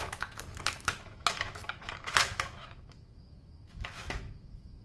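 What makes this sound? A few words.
model parts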